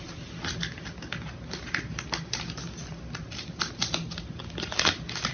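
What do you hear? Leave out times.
Clear plastic binder card pages crinkling and rustling as baseball cards are slid into their pockets and the sheets are handled, in short irregular crackles.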